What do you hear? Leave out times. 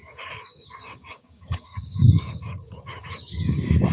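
Birds chirping and singing, in many quick short calls.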